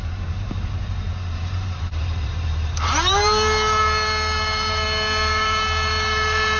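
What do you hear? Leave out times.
Pickup truck engine idling with a low steady rumble and scattered small clicks.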